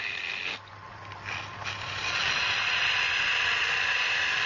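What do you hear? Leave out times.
Woodturning lathe with a hand-held chisel scraping the inside of a spinning wooden cylinder: a steady, loud cutting hiss over a low steady hum.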